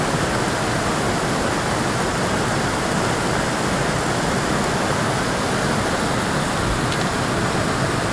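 Steady, even rush of flowing water, unchanging throughout.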